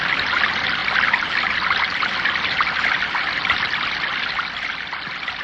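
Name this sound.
stream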